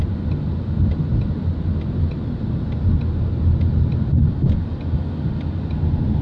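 Ford Mustang cabin noise while driving: a steady low rumble of engine and road, with two thumps about four and a half seconds in.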